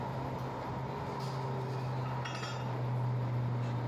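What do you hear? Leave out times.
Steady rush of compressed air from a tire changer's inflation hose feeding a turf tire on its rim, over a continuous low hum, with a few light metallic clinks.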